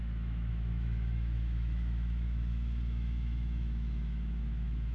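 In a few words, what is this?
tractor engine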